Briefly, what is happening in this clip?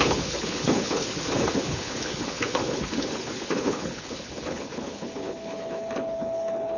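Heavy rain falling steadily with rolls of thunder.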